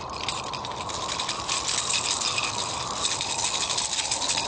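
A bunch of hard plastic fishing lures and their treble hooks clicking and rattling together as they are handled. The clicking is quick and irregular and gets busier about two seconds in.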